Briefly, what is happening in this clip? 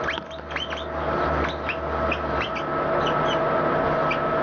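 Marker tip squeaking on paper as handstyle letters are written.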